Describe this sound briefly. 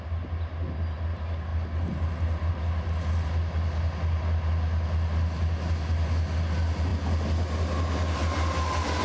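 Long freight train of hoppers, boxcars and tank cars rolling past, its steel wheels clacking over the rail joints.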